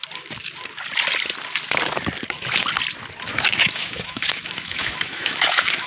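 Footsteps sloshing and splashing through shallow swamp water and wet mud, in an irregular run of splashes.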